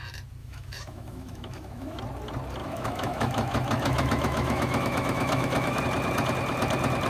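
Juki HZL-F600 domestic sewing machine free-motion quilting. The motor starts slowly about two seconds in and rises in pitch to a steady fast run, with the needle stitching in a rapid, even rhythm under a high whine.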